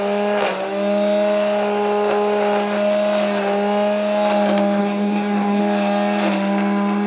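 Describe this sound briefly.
Corded electric string trimmer motor running with a steady whine, its pitch dipping briefly now and then as the line cuts into the grass.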